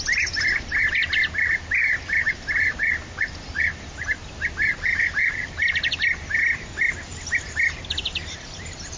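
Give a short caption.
European bee-eater calling.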